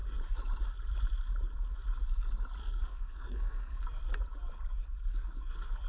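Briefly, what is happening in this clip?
Wind rumbling on an action camera's microphone over water lapping and trickling around a kayak.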